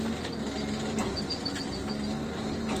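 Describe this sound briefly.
Forestry harvester's engine and hydraulics running steadily, heard from inside the cab.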